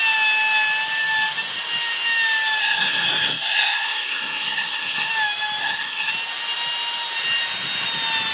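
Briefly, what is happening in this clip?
Dongcheng electric plunge router running at speed and cutting wood, its high motor whine sagging and rising in pitch as the bit takes the cut, over the rasp of wood being cut away. The sound jumps abruptly a few times between passes.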